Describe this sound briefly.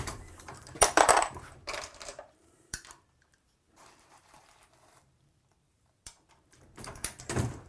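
Hornady Lock-N-Load AP progressive reloading press cycled by hand while loading 22 Nosler cartridges: metal clicks and clatter as the shell plate indexes, with brass cases clinking.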